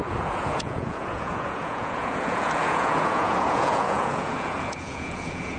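City street traffic: a passing car's tyre and engine noise swells to a peak about four seconds in and falls away about a second later.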